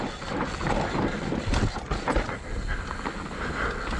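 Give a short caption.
Mountain bike rolling fast down a dirt and rock trail: knobby tyres crunching over the ground, with the chain and frame rattling over bumps and wind rushing on the camera microphone.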